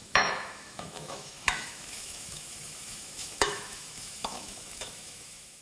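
Diced onion sizzling in butter and oil in a stainless steel pan while a black kitchen spoon stirs and scrapes it, the spoon knocking sharply against the pan four times. The onion is being sweated until soft and translucent.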